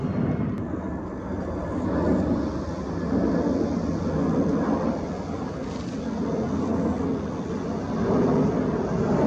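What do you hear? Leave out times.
Jet engines of airliners climbing out after takeoff: a steady, loud rumble with a hiss above it. The Airbus A320-family jet gives way to the Airbus A330-300, which is at climb thrust.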